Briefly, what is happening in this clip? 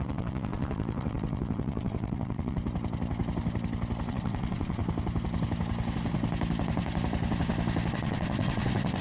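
Helicopter in flight: a rapid, even beat of rotor blades over a steady high turbine whine, growing louder.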